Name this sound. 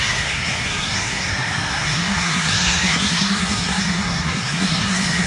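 diesel locomotive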